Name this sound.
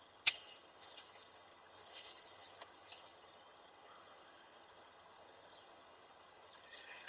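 crow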